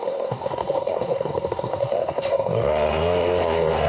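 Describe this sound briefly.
Two-stroke chainsaw cutting into the trunk of a large tree, the engine running hard with its pitch wavering under load.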